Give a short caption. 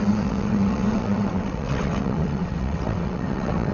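Automated side-loader garbage truck working its way along the curb: its diesel engine revs up and down several times over a steady idle, with a few short air-brake hisses.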